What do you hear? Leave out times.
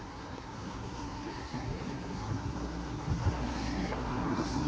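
A Siemens Combino Plus light-rail tram passing along with road traffic, cars driving by on the street beside the track.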